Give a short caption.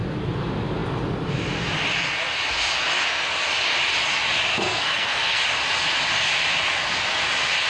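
Jet airliner engines. First a Boeing 737-800 is heard just after liftoff, with a low rumble.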